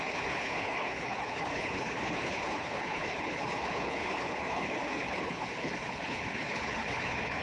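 Passenger train running at speed: a steady rushing noise of wheels on rail and wind.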